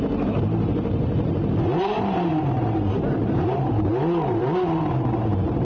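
An engine running steadily, then revved up and let fall back several times from about one and a half seconds in, its pitch rising and dropping with each rev.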